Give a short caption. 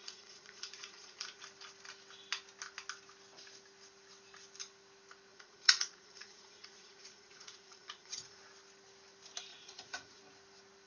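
Irregular small clicks and taps as metal parts of a Huina 580 all-metal model excavator's arm and its small screws are handled and fitted together by hand, a few of them sharper knocks. A steady faint hum lies underneath.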